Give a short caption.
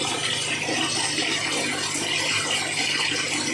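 Nutrient solution pouring steadily from a PVC return pipe into a plastic hydroponic reservoir tank, splashing on the water surface, with a low steady hum underneath.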